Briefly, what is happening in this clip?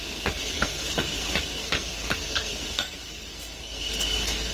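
Hand hammer striking a red-hot steel pliers blank on a steel block anvil.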